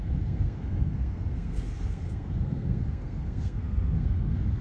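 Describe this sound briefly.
Wind buffeting the microphone: a steady, uneven low rumble, with a few faint ticks now and then.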